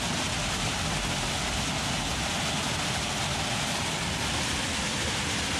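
Waterfall pouring into a shallow rock pool: a steady rush of falling and splashing water.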